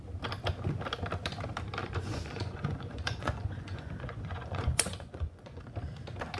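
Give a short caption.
Irregular clicks and taps of plastic cutting plates and a metal die being handled and set down on a Big Shot die-cutting machine.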